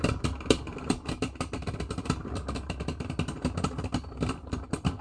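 Two Beyblade Burst spinning tops clacking repeatedly against each other, several sharp clacks a second, over the steady whir of their tips spinning on the plastic stadium floor.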